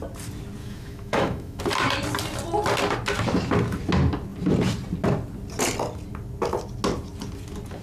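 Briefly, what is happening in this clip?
Knocks and clatter of a child rummaging through a cabinet and its drawers.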